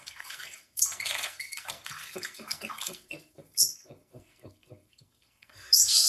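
Water splashing and sloshing in a bathtub as a hand rubs a small wet monkey. A quick run of short, even pulses comes in the middle, with sharp splashes near the start and near the end.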